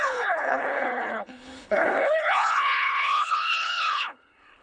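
A man's loud, drawn-out screams, two in a row. The first falls in pitch and breaks off about one and a half seconds in. The second rises, holds high and then cuts off near the end.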